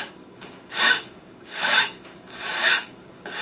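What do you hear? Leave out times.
Hand files rasping on a rifle stock. A small round file makes rapid short strokes with a couple of brief pauses.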